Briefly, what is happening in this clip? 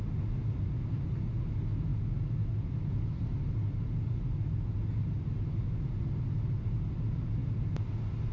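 Steady low cabin drone inside a Boeing 777-300ER in flight, from its engines and the airflow over the fuselage.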